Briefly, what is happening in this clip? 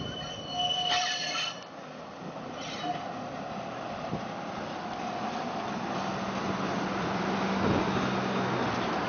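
Sugar cane train with its Clyde diesel locomotive and cane wagons passing.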